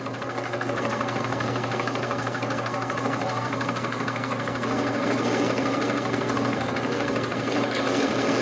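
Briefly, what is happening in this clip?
Benchtop drill press running steadily, its bit boring through the metal wing strut and its attach fitting: a constant motor hum.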